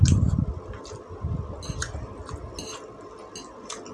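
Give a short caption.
Close-up mouth sounds of someone eating fried noodles.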